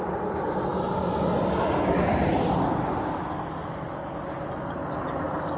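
A road vehicle driving past on the highway, its tyre and engine noise swelling to a peak about two and a half seconds in and then fading. A steady low hum runs underneath.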